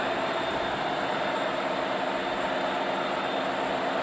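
Loud, steady engine noise of a large vehicle or aircraft, with a thin high whine running through it.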